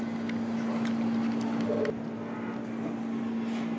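Steady machine hum on one constant low note, with a few faint clicks and a brief short sound about two seconds in.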